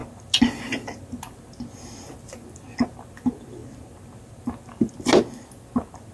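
A person drinking from a plastic bottle: faint swallows and small mouth and bottle clicks, with one sharper click about four and a half seconds in.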